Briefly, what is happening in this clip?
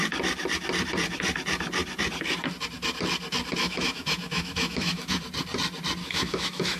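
Hand fretsaw cutting through a pine board in rapid, steady strokes, a rhythmic rasping.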